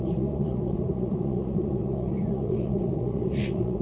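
Steady low hum with a few constant tones, and a brief soft swish about three and a half seconds in.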